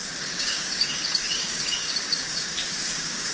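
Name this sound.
bird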